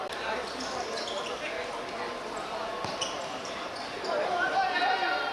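A football being kicked and bouncing on a hard outdoor court during five-a-side play, with players' voices that get louder about two-thirds of the way through.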